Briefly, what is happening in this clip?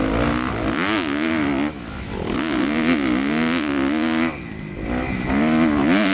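Motocross dirt bike engine being ridden hard, its pitch rising and falling over and over as the rider accelerates, shifts and backs off the throttle.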